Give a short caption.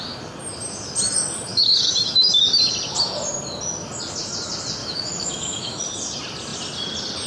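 Songbirds singing and calling in woodland.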